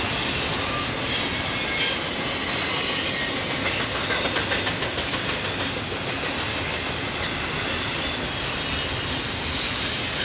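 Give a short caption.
Double-stack intermodal container train rolling past: a steady rumble and clatter of well cars on the rails.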